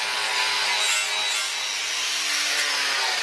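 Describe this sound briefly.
Handheld angle grinder with an abrasive disc running against a flat steel bar, cleaning the surface of 1080 and 15N20 steel before pattern welding: a steady motor whine with grinding noise.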